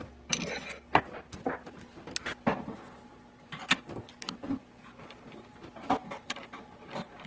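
Irregular metallic clicks and knocks of a wood lathe's scroll chuck being handled and fitted on the headstock, then a chuck key turning in the chuck to close its jaws. The lathe is not running.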